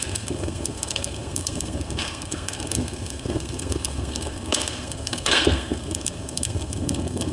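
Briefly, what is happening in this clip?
Wood fire burning in a closed fireplace insert, crackling with irregular sharp pops over a low steady rush, a few pops much louder than the rest.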